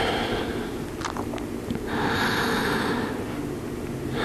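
A woman's slow, audible breathing: one breath fading about a second in, a long one from about two seconds, and the next starting near the end, with a few faint clicks between them.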